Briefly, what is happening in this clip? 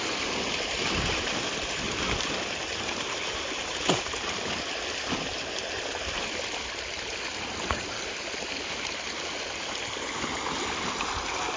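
Steady churning and splashing of water from a dense mass of fish feeding at the pond surface.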